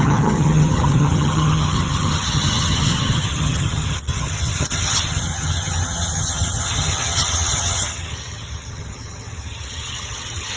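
Garden hose spray hissing steadily onto bare soil and plants. It fades for a couple of seconds about two-thirds through, then comes back.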